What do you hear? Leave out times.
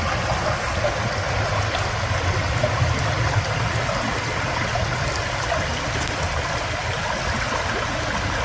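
Shallow creek running over flat stones and rocks: a steady, even rush of water.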